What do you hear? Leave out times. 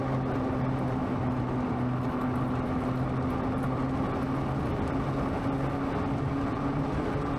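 Homemade electric ATV's hub motors whining steadily, over tyre and wind noise, as the quad drives along a road.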